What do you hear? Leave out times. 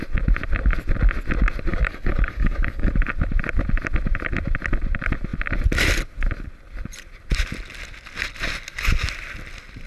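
Close rubbing, scraping and knocking on the housing of an action camera fixed to a ball, as a dog mouths it and it tumbles through grass.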